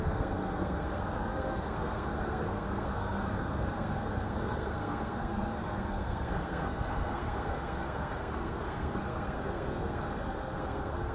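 Steady low rumble and hum of outdoor airfield background noise, with no distinct event standing out.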